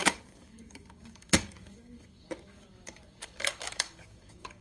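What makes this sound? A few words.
toy blaster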